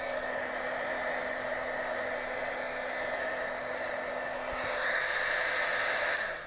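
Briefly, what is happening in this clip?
Handheld heat gun blowing hot air over a wet acrylic pour, running steadily with a motor hum under the rush of air.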